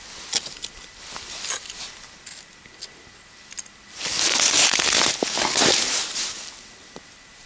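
A couple of seconds of crunching and crackling on icy snow, starting about four seconds in, as an ice-fishing rod is handled and set down beside the hole. A few faint clicks come before it.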